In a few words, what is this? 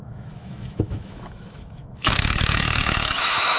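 impact wrench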